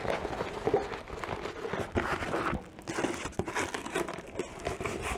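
Plastic-film-covered diamond painting canvas crinkling and rustling as it is rolled up by hand, with many small irregular crackles.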